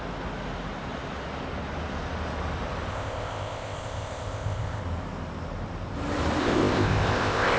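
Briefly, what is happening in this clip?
Heavy diesel dump trucks driving past: a low engine drone with road noise.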